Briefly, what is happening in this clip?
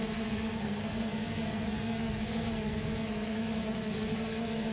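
A 3DR Solo quadcopter's electric motors and propellers whirring steadily in flight, heard up close from the GoPro mounted on the drone. Late on, the pitch wavers briefly as the motors change speed.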